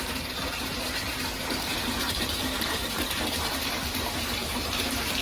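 Bathtub tap running, water pouring steadily into a filling tub.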